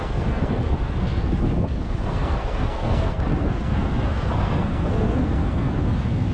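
Steady wind rumbling on the microphone, over the wash of shallow sea water.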